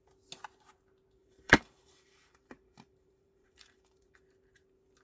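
Clear plastic stamp-set case and photopolymer stamps being handled: one sharp loud click a little over one and a half seconds in, with light taps and small clicks before and after as a clear stamp is worked off its sheet. A faint steady hum runs underneath.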